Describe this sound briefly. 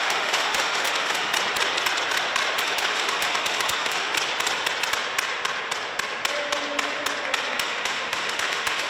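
Spectators applauding after a point.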